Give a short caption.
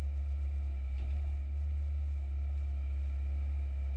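Komatsu PC138UC excavator's diesel engine and hydraulics running steadily under work, heard from inside the cab: a loud, deep, constant drone with a steady whine above it and an occasional faint knock.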